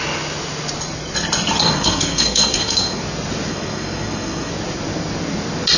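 A quick run of about a dozen light clinks, starting about a second in and lasting under two seconds: a paintbrush being rattled and tapped against a glass jar of solvent as it is rinsed between colours. Before it comes a soft, brief rustle.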